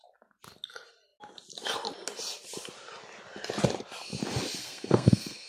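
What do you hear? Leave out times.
Close-up chewing and mouth sounds from eating a piece of aerated peppermint chocolate.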